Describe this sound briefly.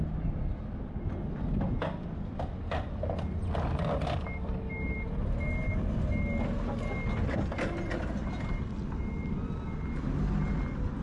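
Forklift engine running with its reversing alarm beeping in a steady high-pitched pattern.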